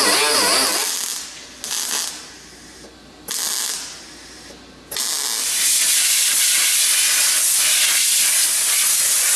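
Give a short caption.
Pneumatic die grinder with a sanding disc grinding the edge of a flared steel wheel arch.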